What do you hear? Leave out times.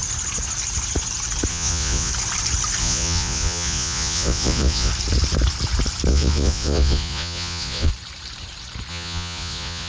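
Garden pond fountain running: a thin jet of water from the pump's nozzle falls back into the pond with a steady splashing trickle. The pump has just been cleared of debris.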